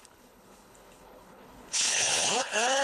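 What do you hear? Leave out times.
Hand-held cordless power tool on the flywheel centre of a small motorcycle engine, running in three bursts, the first two long and the last short, its motor pitch rising and falling as the trigger is eased, as it works the flywheel off.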